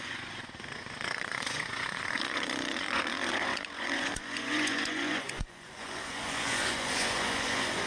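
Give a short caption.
Motocross dirt bike engines running hard around a dirt track, the revs rising and falling in repeated swells as the bikes accelerate and back off.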